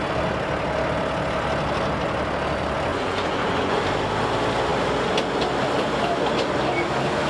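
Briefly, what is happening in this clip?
Heavy construction machinery running steadily.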